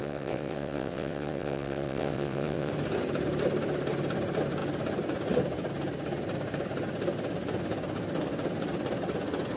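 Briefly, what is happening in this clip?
Light truck's diesel engine running steadily.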